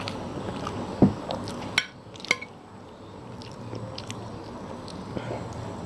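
Close-up eating sounds: a metal spoon clinking and scraping on a glass plate of fried rice, with mouth sounds of chewing. A couple of sharp clinks about two seconds in are the loudest part.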